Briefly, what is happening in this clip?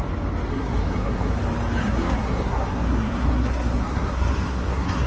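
Road traffic on a multi-lane street.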